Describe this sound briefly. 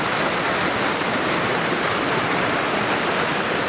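Steady rushing of fast-flowing whitewater, a loud, even roar with no let-up.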